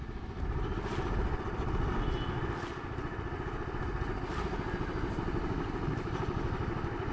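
Motorcycle engine running steadily as the bike is ridden along.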